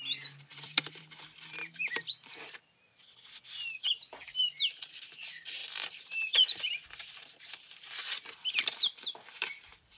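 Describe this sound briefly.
Paper pages of a handmade junk journal rustling and crackling as they are turned and handled.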